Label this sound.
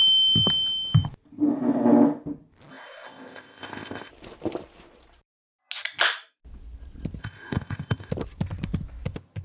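ringing tone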